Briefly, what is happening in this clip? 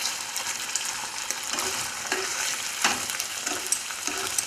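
Squid pieces sizzling and crackling in hot oil in a frying pan, while metal tongs turn them, knocking and scraping against the pan a few times.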